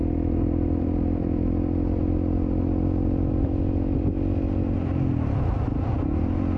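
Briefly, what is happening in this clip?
Motorcycle engine running steadily while riding, a loud, even engine hum under road and wind noise.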